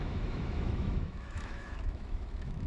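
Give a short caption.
Wind rushing over the microphone of a moving electric trike, a steady low rumble with road noise underneath.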